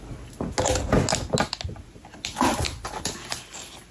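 A run of light clicks and taps from small objects being handled and rummaged through, with one sharper knock about two and a half seconds in.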